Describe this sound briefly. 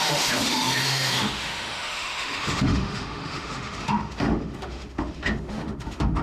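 Power tool running in two long bursts on the steel floor and seat platform of a 1950 Chevy 3100 cab.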